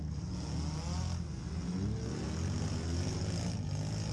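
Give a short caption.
Compact demolition-derby car's engine revving hard and easing off again and again.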